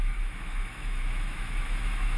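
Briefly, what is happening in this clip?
Wind rushing over the onboard camera of a Kyosho Stratus 2000 RC motor glider gliding with its electric motor off and the folding propeller folded back: a steady airflow noise that swells and eases a little, with no motor sound.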